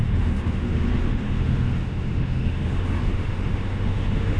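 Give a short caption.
Yamaha motorcycle's engine and exhaust heard from the rider's seat while riding, over a steady rush of wind.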